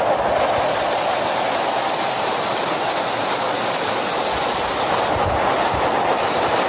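Water from Chapel Falls rushing fast in a sheet over a flat rock ledge: a steady, loud rush.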